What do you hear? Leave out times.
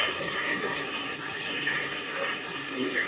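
Steady rain with water running and splashing.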